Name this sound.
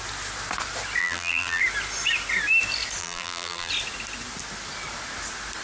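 bird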